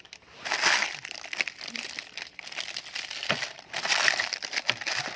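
Clear plastic bags crinkling as they are handled and moved into a plastic tray, in bursts of rustling about half a second in and again around three and a half seconds in.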